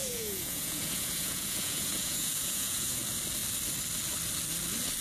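Pieces of fish frying in a pan over a wood fire, a steady sizzling hiss.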